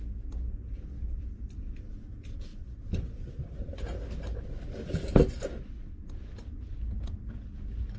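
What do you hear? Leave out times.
Handling noise of copper espresso-machine tubing and its plastic hose being turned over in the hands: scattered light clicks and rustles.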